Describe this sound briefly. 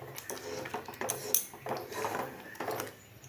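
Wooden spatula stirring thick spinach gravy with paneer in a nonstick pan: irregular wet squelches and scrapes against the pan, over a low steady hum.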